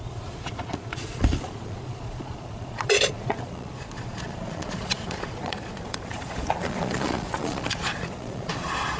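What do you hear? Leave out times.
Scattered clicks, taps and rustling of hands working plastic trim and small parts off a 1981 Ford F-150 steering column.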